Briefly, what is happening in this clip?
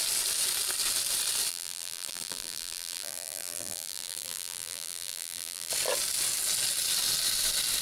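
Chicken yakitori skewers and sausages sizzling steadily in a ridged grill pan over a twin-burner gas camp stove.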